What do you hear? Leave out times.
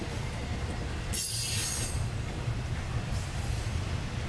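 Intermodal freight train's trailer-loaded flatcars rolling past close by: a loud, steady rumble of steel wheels on rail.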